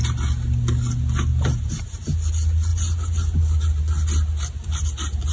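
Pencil scratching on paper in many short strokes, tracing around the edge of a cut-out letter stencil, over a low steady hum.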